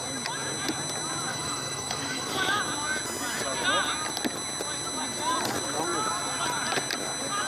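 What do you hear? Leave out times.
Indistinct, overlapping shouting from players and onlookers during a scuffle at an Australian rules football match, with several sharp clicks scattered through it.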